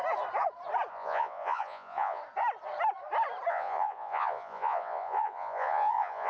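A team of harnessed sled dogs barking, yipping and whining all at once, several calls a second with no break, the pre-launch clamour of dogs eager to run while the sled is still held.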